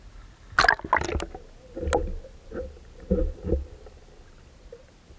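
Water splashing and knocking, muffled because the camera is under water: a loud burst of splashes about half a second in, three separate knocks over the next few seconds, then only a low murmur.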